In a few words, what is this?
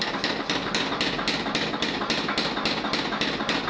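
power hammer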